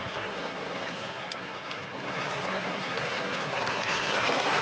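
Sea water washing around rocks and pebbles at the shoreline: a steady rush that swells louder over the last couple of seconds.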